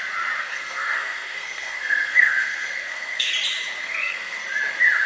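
Background birdsong: a bird repeating a short falling chirp about once every second or two, with a louder, harsher call about three and a half seconds in, over a steady high-pitched whine.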